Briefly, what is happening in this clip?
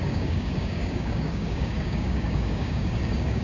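A Florida East Coast Railway freight train's mixed freight cars (tank cars and hoppers) rolling past close by: a steady, loud rumble of steel wheels on the rails with clattering over the track.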